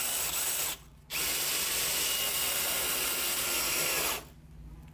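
Cordless drill/driver running in two bursts, driving a 2½-inch self-drilling deck screw into lumber with no pilot hole: a short run of under a second, then after a brief pause a steady run of about three seconds that stops.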